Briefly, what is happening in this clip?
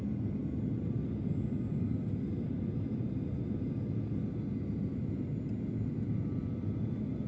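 Steady airliner cabin noise in flight: a continuous low rumble of engines and airflow.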